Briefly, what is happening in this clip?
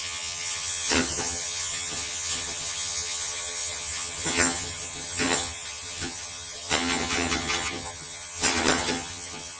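Soaked basmati rice and vegetables sizzling in hot oil in a pressure cooker while a metal spatula stirs them, scraping and clinking against the pot.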